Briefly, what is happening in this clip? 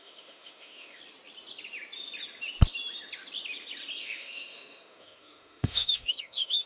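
Birds chirping, broken by a few short sharp knocks.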